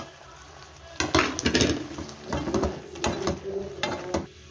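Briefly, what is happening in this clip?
Fried paneer cubes tipped into a wok of thick chilli sauce and stirred with a silicone spatula: repeated scraping and tapping against the pan over a sizzle.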